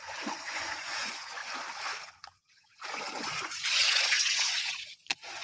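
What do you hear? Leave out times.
A hand rummaging through a heap of wet small fish and shrimp in a mesh net.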